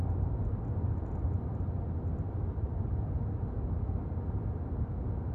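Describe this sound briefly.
A car driving at a steady speed: a continuous low rumble of tyre and road noise with engine hum, unchanging throughout.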